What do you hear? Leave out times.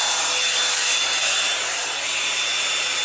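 Toni & Guy hot-air volumiser brush running steadily: a rush of blown air with a steady motor whine as it is worked through the hair.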